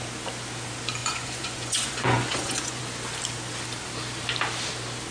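A metal fork clicking and scraping against a plate a few times while eating, two clicks close together in the middle and two more near the end, over a steady low electrical hum.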